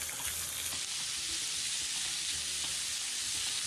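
Ground meat sizzling steadily in a hot nonstick frying pan as it is stir-fried, with a few light taps and scrapes of the spatula against the pan.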